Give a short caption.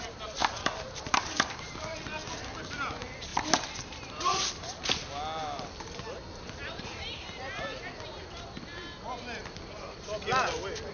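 One-wall handball rally: sharp slaps of the ball off hands.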